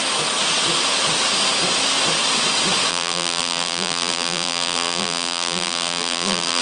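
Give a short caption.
A Craftsman 2 hp router on a CNC Mogul machine spins a 1/16-inch tapered ball-nose bit through cedar, profiling lettering. It makes a steady high whine and hiss, with a low hum that wavers underneath.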